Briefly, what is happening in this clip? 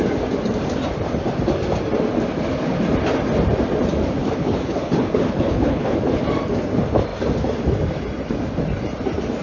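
Loaded double-deck car-carrier freight wagons rolling past: a steady rumble of wheels on the track with light clicks over the rail joints.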